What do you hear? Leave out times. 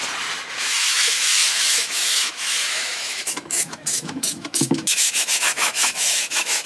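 Hand scrubbing and wiping a surface to clean up spilled liquid makeup foundation. Rubbing strokes come in bursts.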